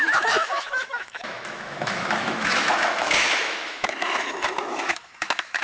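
Skateboard wheels rolling over concrete, then several sharp clacks and knocks of the board hitting the pavement near the end. A voice calls out at the start.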